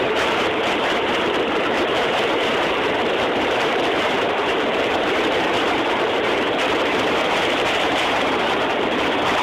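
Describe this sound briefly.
R160 subway train accelerating out of an underground station.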